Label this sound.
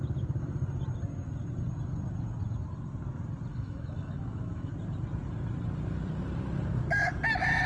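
rooster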